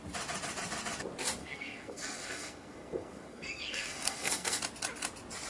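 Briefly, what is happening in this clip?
Common kingfisher beating a fish against its wooden perch: a series of sharp knocks and clatters, some in quick runs.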